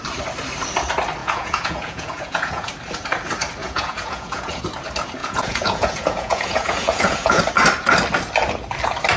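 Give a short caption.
Dogs eating soft cottage cheese from their bowls: faint, irregular wet lapping, smacking and clicking.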